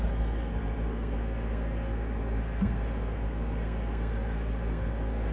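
XCMG 60G mini excavator's diesel engine running steadily, with one brief low knock about two and a half seconds in.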